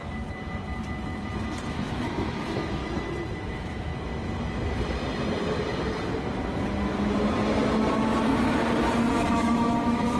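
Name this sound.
train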